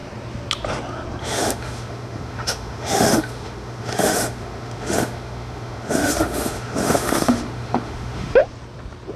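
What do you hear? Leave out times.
A person eating medium-thick wheat noodles and pork broth: repeated short, loud slurps, with chewing and now and then sharp clicks of chopsticks on ceramic bowls. A steady low hum runs underneath.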